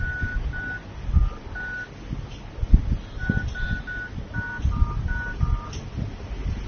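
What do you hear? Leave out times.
Android phone dialer keypad sounding short DTMF key tones, about eleven quick beeps, as a service code is typed in to open the phone's engineering mode. A few dull low thumps sound under them.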